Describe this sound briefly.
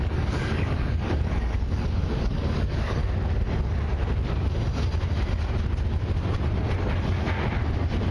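Double-stack intermodal freight train's container well cars rolling past close by: a steady loud rumble of steel wheels on rail.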